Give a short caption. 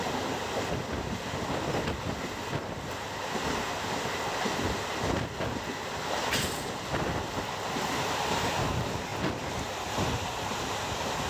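Passenger express train running at speed, heard from a coach window: the wheels clatter steadily over the rails over a constant rush of running noise, with one sharper clank late on.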